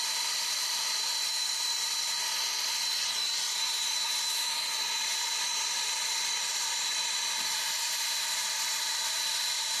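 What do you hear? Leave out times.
Brazing torch flame hissing as it heats the copper refrigerant line joints on an air-conditioner compressor to unsweat them.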